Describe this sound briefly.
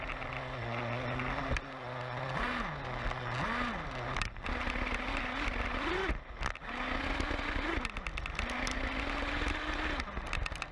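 RC monster truck's motor revving up and falling back again and again as it is driven, heard from a camera on the truck, with constant tyre and chassis rattle and frequent knocks over the ground.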